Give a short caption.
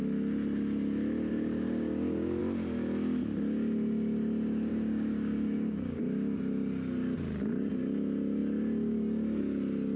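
Can-Am Renegade XMR 1000 ATV's V-twin engine, fitted with RJWC dual exhausts and a Monster Tune, running hard under way. Its pitch dips and climbs back several times as the throttle is let off and opened again.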